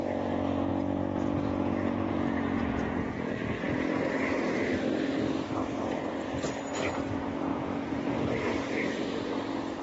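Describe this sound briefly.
Road traffic.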